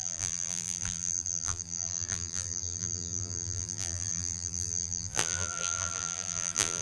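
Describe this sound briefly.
Steady, high-pitched outdoor insect chorus.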